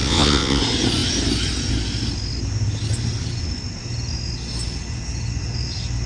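Traxxas Maxx RC monster truck's brushless electric motor whining, rising and falling with the throttle, as the truck runs off through grass and fades out over the first two seconds. After that, crickets chirp in a steady repeating pattern.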